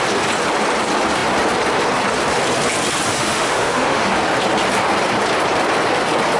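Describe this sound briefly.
Heavy hail, stones about the size of garbanzo beans, pelting steadily onto the patio and house in a dense clattering patter, heard from indoors through the glass.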